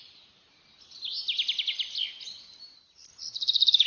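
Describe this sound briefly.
A songbird singing.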